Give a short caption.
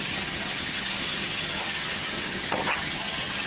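Marinated steaks sizzling on a hot ribbed griddle pan: a steady high hiss, with a few faint clicks of metal tongs handling the meat.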